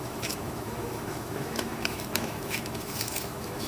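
Glued flap of a paper trading-card pack envelope being peeled open by hand, with faint rustling and scattered small clicks and ticks as the paper comes loose.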